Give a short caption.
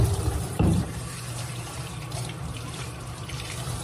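Kitchen faucet running steadily into a stainless steel sink as aluminium beer cans are rinsed under the stream.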